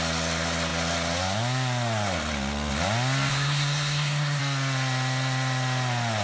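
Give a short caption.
Stihl MS880 chainsaw at full throttle, ripping a slab from a wide willow log on a chainsaw mill.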